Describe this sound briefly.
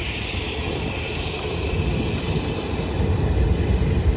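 Low, steady rumble of a seaplane's propeller engine moving on the river, mixed with wind buffeting the microphone.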